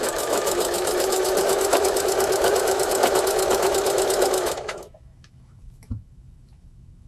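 Necchi domestic sewing machine with a walking foot running at a steady, even stitch rate, sewing a folded hem through heavy upholstery fabric; it stops about four and a half seconds in.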